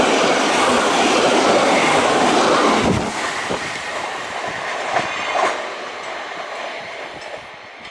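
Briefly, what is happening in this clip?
A passenger railcar passes close by.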